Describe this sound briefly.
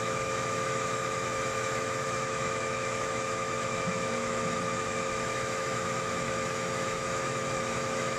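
EMCO Mill 55 CNC mill's spindle turning a half-inch end mill at 2000 RPM as it faces the top of a blue block, a steady machine sound with a high, even whine.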